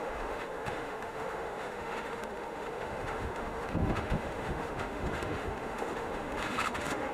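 Bicycle rolling along, its tyres and frame giving a steady rumble over the pavement. There is a thump about four seconds in and a brief rattle near the end.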